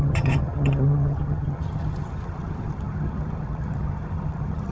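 Two light clicks about half a second apart, as an aluminium spirit level is set down on concrete cinder blocks, over a steady low background hum.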